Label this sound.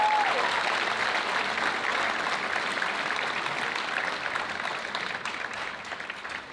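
audience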